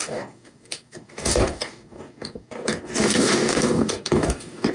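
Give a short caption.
Cardboard packaging being opened by hand: tape or cardboard tearing and packing rustling, with scattered scrapes and two sharp knocks.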